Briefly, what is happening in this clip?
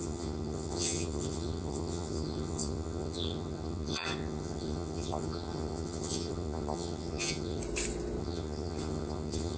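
Wooden spatula in a stainless steel pot of fish curry, with occasional knocks and clinks against the pot.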